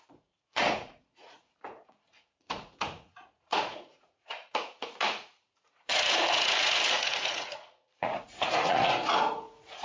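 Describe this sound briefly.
A handheld power tool running in short bursts on bolts, together with hand-tool clicks and metal knocks, as a car's front fender is unbolted and taken off. The snippets start and stop abruptly.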